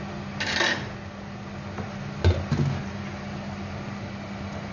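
Wooden spoon stirring spaghetti in a frying pan: a short scrape about a second in and a couple of knocks against the pan around two and a half seconds, over a steady low hum.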